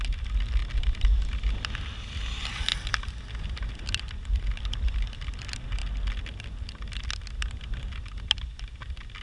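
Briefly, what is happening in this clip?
Riding noise from a bicycle: wind rumbling on the microphone under a constant crackle of sharp ticks and rattles from the bike on the road.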